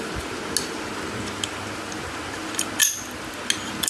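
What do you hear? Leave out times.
Small metallic clicks and taps of a screwdriver against the steel parts of a hard drive's head actuator as it is unscrewed and prised apart.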